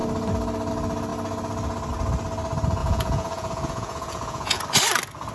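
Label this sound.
impact wrench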